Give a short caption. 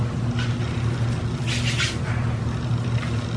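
Steady low hum of room tone.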